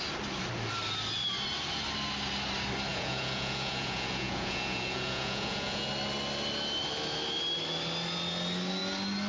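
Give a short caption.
An MGA's four-cylinder engine at full racing effort, heard from inside the open cockpit. The revs climb and fall repeatedly.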